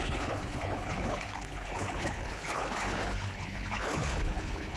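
Legs wading through knee-deep seawater over a coral reef flat, sloshing and splashing, with a few louder surges of splash as steps push through the water.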